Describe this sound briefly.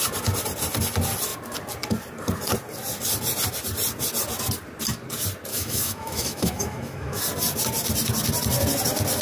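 Toothbrush bristles scrubbing the dusty plastic frame and blades of an old PC case fan: a continuous scratchy rubbing, broken by a few sharp clicks.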